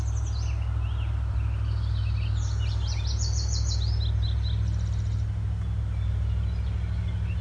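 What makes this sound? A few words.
songbird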